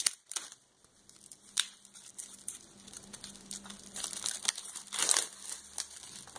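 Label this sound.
plastic wrap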